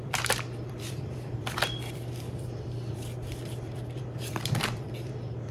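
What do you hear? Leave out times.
Small paper photo prints being flicked and shuffled through by hand: scattered brief rustles and soft clicks of card on card, over a steady low hum.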